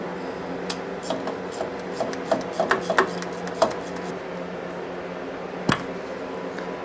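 Allen wrench and small metal parts clicking and clinking as a small Allen bolt is worked out: a run of light ticks in the first half and one sharper click later on. A fan hums steadily underneath.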